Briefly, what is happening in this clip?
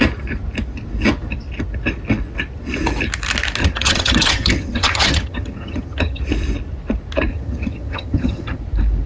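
A person chewing sushi close to the microphone.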